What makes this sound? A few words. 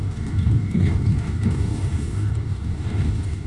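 bus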